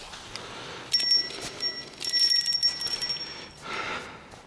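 Small bite bell on a bottom fishing rod jingling in two quick rattling bursts, about a second in and again for about a second in the middle. It is the signal of a fish taking the bait and pulling the line.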